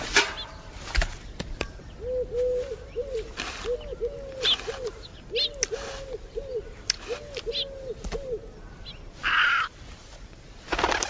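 A bird calling a run of short notes on one pitch, in twos and threes, for about six seconds, over scattered rustles and clicks. After that come a few short breathy noise bursts.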